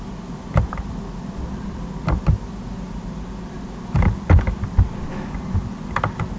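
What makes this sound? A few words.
computer keyboard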